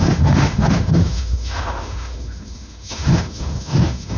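Wet white cement or plaster-of-Paris paste being daubed and spread over a taped cardboard box: irregular soft scraping and squishing strokes, with a few light knocks on the cardboard.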